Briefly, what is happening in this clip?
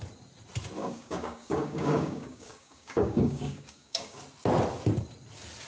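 Hand tool knocking and scraping on small blocks of wood, in bursts of rapid strikes with short pauses between: hardened wood glue being cleaned off the pieces.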